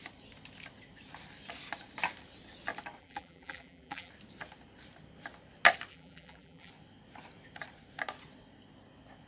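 Metal spoon scraping and clacking against a plastic mixing bowl as small fish are tossed with chili paste. Irregular clicks and scrapes, the loudest about five and a half seconds in, tailing off near the end.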